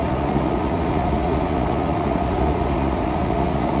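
Steady mechanical hum and hiss of running equipment, with a few faint held tones, going on evenly without change.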